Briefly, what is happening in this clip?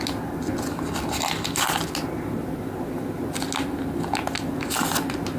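A foil trading-card booster pack being crinkled in the hands and cut open with scissors: scattered sharp snips and crackles that come in clusters, with quieter handling between them.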